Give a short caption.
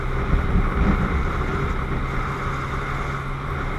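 Yamaha MT-09 motorcycle's three-cylinder engine running at a steady cruise, a low even hum under steady wind rush and road noise on the microphone.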